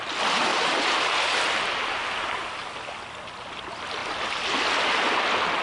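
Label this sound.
ocean waves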